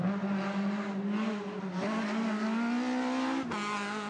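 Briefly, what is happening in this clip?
Racing car engines at high revs climbing a hillclimb course: the pitch rises steadily under full throttle and drops sharply at each upshift, several times over.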